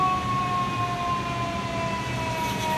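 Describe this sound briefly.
Propulsion whine of a New York subway R142-family train, two tones gliding steadily down in pitch as the train slows, over the rumble of its wheels on the elevated track.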